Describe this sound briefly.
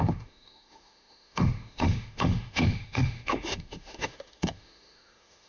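A mallet drives a wood chisel into a wooden beam to chop out a mortise.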